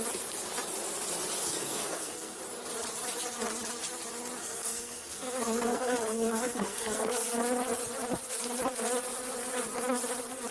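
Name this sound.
honey bees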